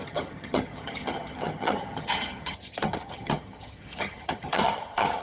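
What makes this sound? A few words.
drill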